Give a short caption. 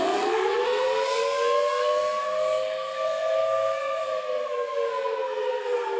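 Federal Signal Thunderbolt 1000T outdoor warning siren sounding the Attack signal.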